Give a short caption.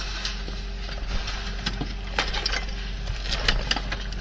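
Steel linkages and springs of a fish-handling machine on a fishing boat's deck clattering, with irregular sharp metallic clicks, over a steady engine drone.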